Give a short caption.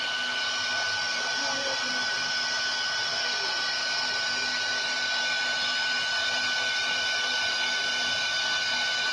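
CNC wood router's 4.5 kW spindle motor running with a steady high whine while its bit carves a relief panel into wood, with a constant hiss of cutting under it.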